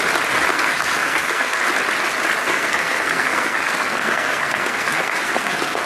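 A large audience of students applauding, steady clapping that starts at once and holds without a break.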